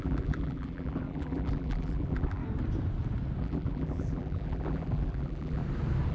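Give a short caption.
Wind buffeting the microphone over a steady deep rumble of riding along.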